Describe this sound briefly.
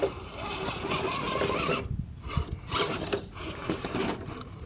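Radio-controlled scale rock crawler truck climbing rock: its small electric motor and geared drivetrain whine, rising and falling in pitch with the throttle, with scattered clicks and scrapes of tires and chassis on the rock.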